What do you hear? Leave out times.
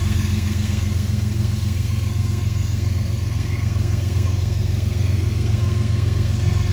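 Diesel freight locomotives running with a steady low engine rumble and hum.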